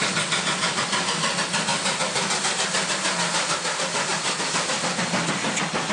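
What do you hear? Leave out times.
DD17 class steam locomotive running through a station with its carriages, a rapid, even beat of exhaust and steam hiss growing louder as it draws near and passes.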